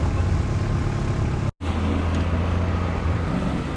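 Off-road 4x4 engines running steadily at low revs under load as the vehicles crawl through deep mud ruts. The sound drops out completely for a moment about halfway in, then carries on.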